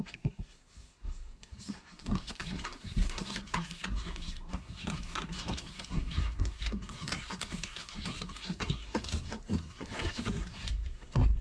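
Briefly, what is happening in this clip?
Four-week-old Irish Setter puppies moving about and scuffling, with many irregular soft thumps and knocks throughout.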